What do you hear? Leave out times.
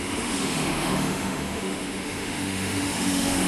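Traffic passing on the street.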